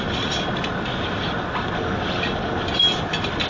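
Steady low room hiss, then near the end a few light metallic clicks and taps as a steel cleaning rod is handled in a shotgun barrel.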